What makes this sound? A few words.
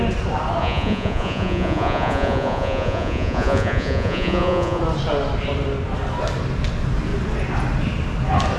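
crowd chatter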